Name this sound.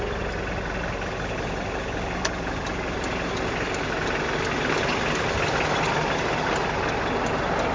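diesel engine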